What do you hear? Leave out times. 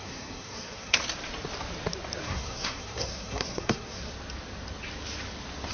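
A bird calling in short, very high chirps that fall slightly, repeated in runs of three or four, over a low steady background, with a few sharp knocks.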